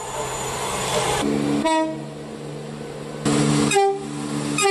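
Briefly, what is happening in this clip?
Train horns sounding in quick succession.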